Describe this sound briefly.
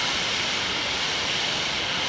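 Steady, even hiss with no distinct sounds: microphone noise and room tone in an empty, quiet room.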